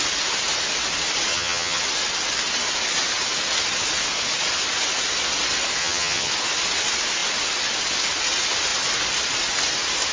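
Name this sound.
rain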